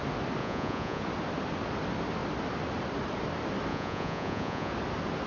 瀑布路, 烏來里, Wulai District - Sound of water and bird
Facing the waterfall, Traffic sound, Birds call
Zoom H2n MS+ XY
New Taipei City, Taiwan, 5 December 2016, ~08:00